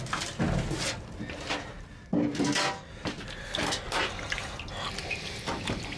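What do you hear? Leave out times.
Scattered clinks and knocks of metal kitchenware, pots, pans and utensils being handled.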